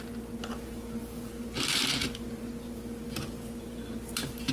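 Light plastic clicking and rattling from a 3D-printed circular sock knitting machine as its latch needles are advanced, with a louder brief clatter about two seconds in.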